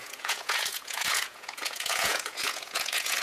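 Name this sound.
card pack wrapper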